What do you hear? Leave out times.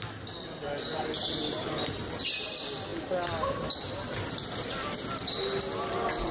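Basketball being dribbled on a gym's hardwood court, with sneakers squeaking and players and spectators calling out, echoing in the hall.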